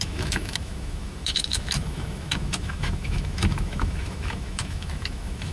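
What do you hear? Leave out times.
Irregular small clicks and metallic clinks from steering-wheel hub hardware and wiring being handled and fitted onto the column, a Works Bell short boss and its switch bracket.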